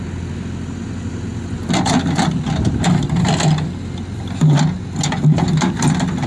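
JCB 3DX backhoe loader's diesel engine running while the backhoe arm swings and lowers its bucket into a pile of soil. The engine is steady for the first two seconds, then surges unevenly in loudness as the arm works.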